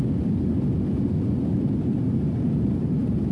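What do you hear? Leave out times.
Steady low roar inside an airliner's cabin during the climb after takeoff: jet engines and rushing air.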